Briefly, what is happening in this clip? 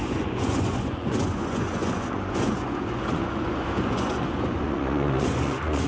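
Airboat under way.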